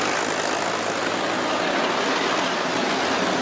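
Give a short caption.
City street traffic: a steady wash of bus and vehicle engine noise.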